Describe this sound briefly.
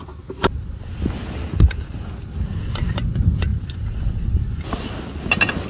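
Camp cooking kit being handled, with scattered clicks and knocks.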